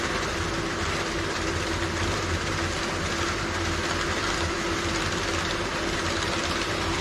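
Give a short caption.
HO-scale model trains running on sectional track: rapid clicking of wheels over rail joints.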